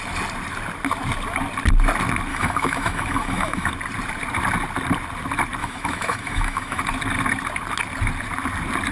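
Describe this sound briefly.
Several kayaks being paddled hard, with paddle blades splashing and churning water continually.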